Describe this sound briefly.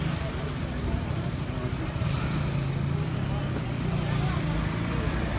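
Town street traffic: car and van engines running past, with indistinct voices of people on the street in the background.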